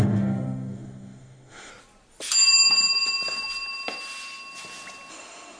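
A sudden low, deep tone at the start, fading over about two seconds. Then, about two and a half seconds in, a small bell is struck once and rings on with a slow fade. It is the speed-dating bell that signals the round is over.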